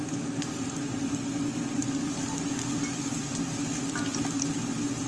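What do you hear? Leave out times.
Chopped garlic sizzling in olive oil in a stainless steel pot as it is sautéed, stirred with a spatula, with a few short clicks of the utensil against the pot.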